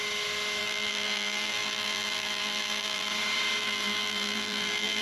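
Electric Roban 600-size Hughes MD500 scale RC helicopter running steadily on the ground at a 1600 RPM head speed, giving an even whine with no change in pitch.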